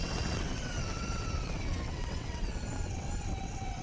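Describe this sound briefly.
Ducati MotoE electric race bike at speed, heard onboard: the electric motor's high whine over heavy wind rush. The whine holds steady.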